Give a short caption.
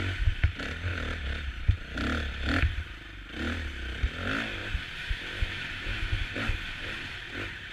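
KTM 350 EXC-F enduro bike's single-cylinder four-stroke engine, heard from the rider's helmet, with the throttle opened and shut again and again over rough trail. Sharp knocks and clatter from the bike hitting bumps and ruts, over a steady rush of wind.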